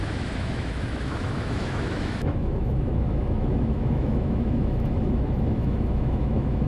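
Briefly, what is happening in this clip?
Small single-engine propeller airplane's engine and propeller running through landing and rollout, a steady drone with air rush.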